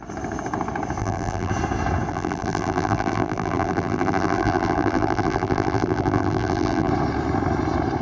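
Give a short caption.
PZL Mi-2 helicopter in flight.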